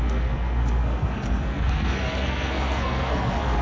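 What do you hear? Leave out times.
Steady outdoor street noise, like passing traffic.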